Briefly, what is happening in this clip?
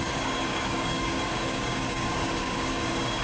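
Dyna Myte DM3000 CNC lathe running with its spindle turning: a steady machine hum with a constant high whine over it.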